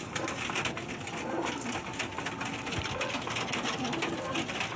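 Domestic pigeons cooing in their cages, over many sharp clicks and taps.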